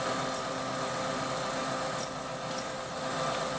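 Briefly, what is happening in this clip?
SMB Flamingo KFA automatic copy shaper running, its cutter spindles milling a wooden workpiece.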